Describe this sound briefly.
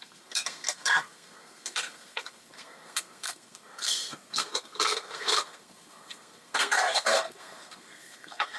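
Cookware and metal utensils clattering at irregular intervals.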